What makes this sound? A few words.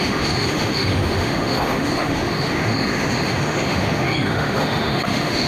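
weaver bird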